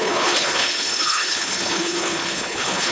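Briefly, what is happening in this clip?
A freight train's cars (tank cars, a covered hopper, boxcars) rolling past close by, a steady loud rumble and clatter of steel wheels on rail. Thin high wheel squeals come and go throughout as the cars take the curve through the junction.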